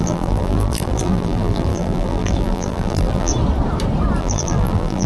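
A utensil clicking and scraping in a cooking pot while canned snow crab meat is broken up in the broth, with a sharp clink about half a second in and another about three and a half seconds in. Faint high chirps sound over a low, steady outdoor rumble.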